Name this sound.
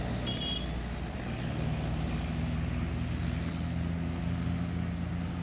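engine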